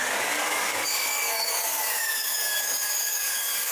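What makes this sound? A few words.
miter saw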